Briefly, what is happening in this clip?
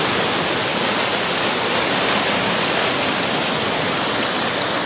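Sea surf breaking and washing around in shallow water.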